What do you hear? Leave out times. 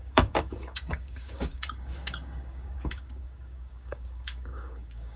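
A man's mouth sounds after a swig of 40% anise liqueur: scattered small smacks and clicks as he swallows and works his mouth, over a low steady hum.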